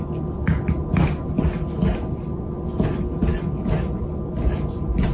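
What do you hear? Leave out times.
Chef's knife chopping cooked Italian sausage on a plastic cutting board.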